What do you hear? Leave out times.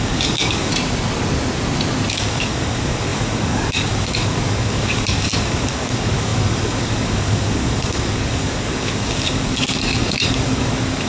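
Scattered light clicks and snips of small hard parts being handled, about a dozen at irregular intervals, over a faint low hum.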